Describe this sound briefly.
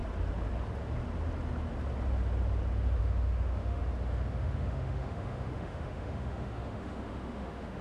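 Mountain river rushing over rocks in a shallow riffle, a steady hiss of water.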